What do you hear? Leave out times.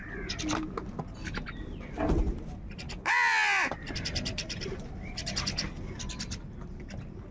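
House crows cawing.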